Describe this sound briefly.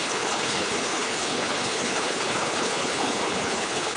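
Small mountain waterfall and stream running over rocks.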